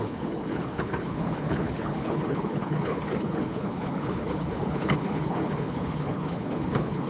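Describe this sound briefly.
Ride-on miniature railway train running along the track, a steady rumble of wheels and cars on the rails with occasional sharp clicks.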